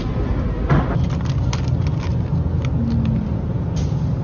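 Steady low hum of a convenience store, with a few sharp plastic clicks and clacks from a carried plastic shopping basket. The loudest clack comes about a second in, followed by a few lighter ticks.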